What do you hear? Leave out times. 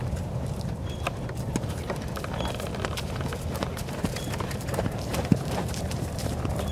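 A horse's hooves beating on sand arena footing as it works at canter, a running series of soft hoofbeats and knocks.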